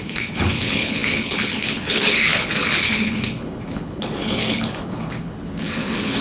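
Small plastic King Triton Happy Meal toy being handled and pushed about on a table: a sharp click at the start, then several bursts of plastic scraping and rattling as its base, meant to spin, is worked by hand. The spinning part is stuck and does not turn.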